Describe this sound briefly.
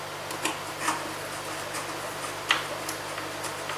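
Scattered light clicks and ticks of a small screwdriver working the screw terminals of an L293D motor shield and of the board being handled.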